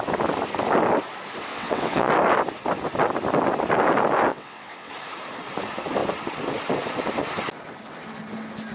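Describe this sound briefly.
Strong wind buffeting the microphone, over waves breaking on a rocky shore. The noise swells and drops in gusts, and changes abruptly a few times.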